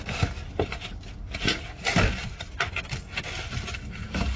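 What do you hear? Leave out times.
Scattered clicks, knocks and rubbing from hands and tools working at a clutch slave cylinder's bleed nipple and quick-bleed connector, over a steady low rumble.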